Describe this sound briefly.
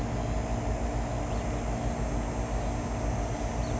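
Outdoor ambience: a steady, high-pitched insect chorus over a low, steady rumble.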